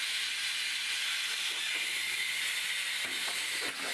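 Air hissing steadily out of a puncture in a tubeless mountain-bike tyre; the hole is too big for the sealant to close, so the tyre is going flat. A few light knocks from handling the wheel near the end.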